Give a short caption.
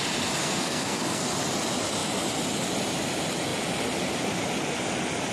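Steady rush of fast-flowing water, a swollen river and its runoff pouring over rocks, an even hiss at one level throughout.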